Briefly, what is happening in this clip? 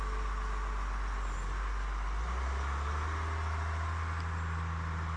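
Diesel engine of a John Deere 544J wheel loader running close by with a steady low hum.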